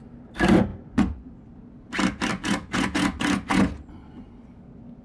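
Cordless drill/driver driving mounting screws into a plywood board in short trigger bursts: one about half a second in, then six quick bursts close together between about two and three and a half seconds in.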